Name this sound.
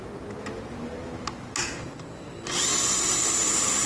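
electric screwdriver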